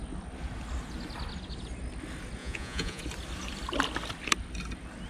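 A hooked traíra swirling and splashing at the pond surface near the bank, with a few short sharp splashes about three and a half to four and a half seconds in, over a steady rumble of wind on the microphone.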